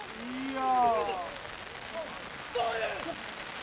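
Steady hiss of rain, with two shouts from players on the pitch: a loud, long falling call about a second in and a shorter one near three seconds in.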